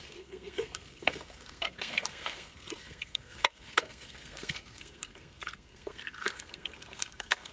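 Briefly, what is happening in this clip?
Hands squishing and slapping raw chicken legs as they work garlic-ginger paste and ground pepper into them in a large aluminium pot: irregular wet smacks with sharp clicks.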